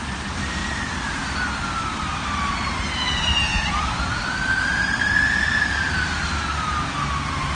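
Emergency vehicle siren wailing, slowly rising and falling in pitch, over a low rumble.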